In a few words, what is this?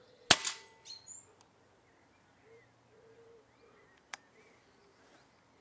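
air rifle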